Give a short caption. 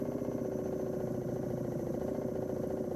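Small 2.5 hp outboard motor running steadily at low trolling speed, its pitch wavering slightly.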